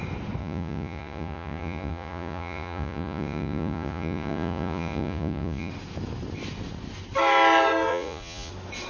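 NJ Transit GP40PH-2B diesel locomotive approaching and passing close, its engine and wheels rumbling while a bell dings steadily about twice a second. About three-quarters of the way through it sounds one horn blast of about a second, and a second blast begins near the end.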